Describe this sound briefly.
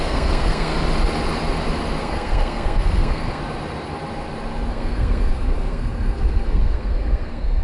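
John Deere 9230 four-wheel-drive tractor's diesel engine running steadily under load while it pushes and packs chopped ear corn on a silage pile with its front blade.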